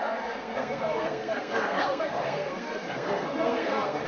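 Crowd chatter: many people talking at once, a steady babble of overlapping voices.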